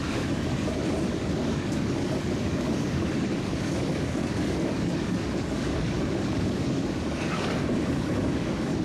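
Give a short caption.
Freight train tank cars rolling past on steel wheels, a steady rumble with clickety-clack as the wheels run over rail joints and the crossover switches.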